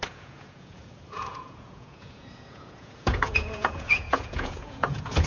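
Table tennis rally beginning about three seconds in: irregular sharp clicks of the celluloid ball off bats and table over hall noise, with a few short squeaks.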